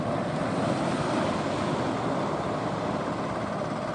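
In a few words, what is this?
engine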